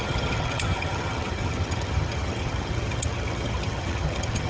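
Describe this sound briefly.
Heard underwater.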